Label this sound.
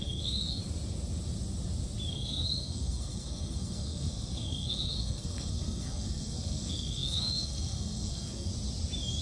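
bird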